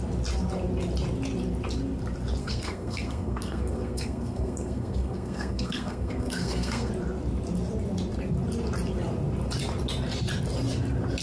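Eating sounds of chicken lollipops being chewed and the meat sucked off the bone: irregular wet smacks and small clicks, over a low steady hum.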